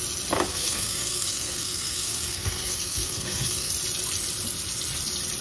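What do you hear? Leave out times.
Kitchen faucet turned on and running steadily into a stainless steel sink, the stream splashing onto a plate of cooked shrimp as they are rinsed by hand.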